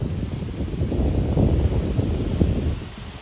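Wind buffeting the microphone of a camera carried by a bungee jumper in free fall. It swells to a loud rush in the middle and eases off near the end.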